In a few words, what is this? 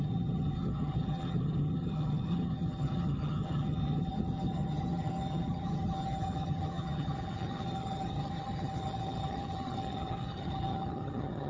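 eFoil motor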